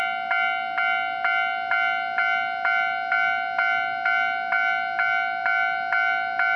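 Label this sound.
level crossing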